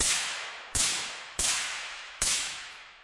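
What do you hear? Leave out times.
Seven shots from a suppressed 11.5-inch 5.56 AR rifle fitted with an AB Suppressor A-10 Warthog, fired at an uneven pace with some in quick succession.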